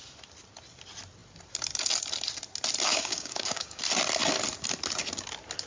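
A Topps Chrome baseball card pack's foil wrapper being torn open and crinkled by hand. It comes in several loud crackling bursts starting about one and a half seconds in.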